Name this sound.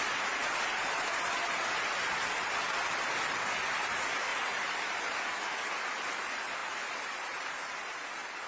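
audience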